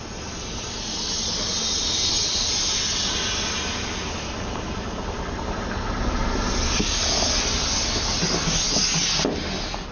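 Air hissing out of inflatable vinyl toys squashed under a slowly rolling car tyre. The hiss swells twice and cuts off suddenly with a click near the end, over the low rumble of the car.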